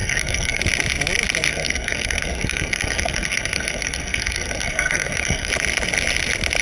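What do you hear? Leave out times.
Underwater sound over a coral reef, heard through an action camera's waterproof housing: a steady hiss with frequent irregular sharp clicks and crackles, and a low rumble that swells now and then.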